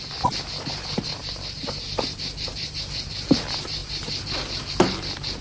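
Crickets chirping in a steady, rapid pulse, about six chirps a second. A few light clinks and knocks of crockery sound over it, the clearest about three and a half and four and a half seconds in.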